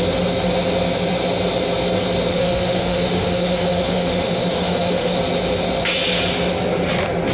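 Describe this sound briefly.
Long Island Rail Road M7 railcar toilet flushing.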